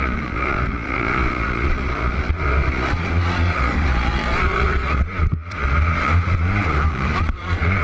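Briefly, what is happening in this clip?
Motocross dirt bike engine heard from a camera on the bike, revving up and down as it is ridden hard along the track, with steady wind rumble on the microphone.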